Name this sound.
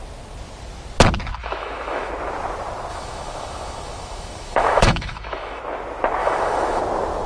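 pistol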